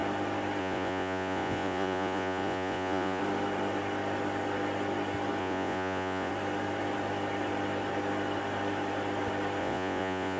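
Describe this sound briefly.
Aquarium pump humming steadily, a constant mains-driven drone with a low hum and a few higher tones over a light hiss.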